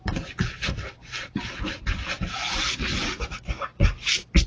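Blue painter's tape being pulled from the roll, torn into strips and pressed down by hand onto a silk-screen transfer on a canvas tote: a run of short crackling tears and rubs, with a few sharper knocks near the end.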